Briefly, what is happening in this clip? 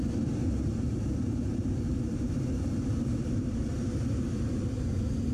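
Hot air balloon's propane burner firing overhead.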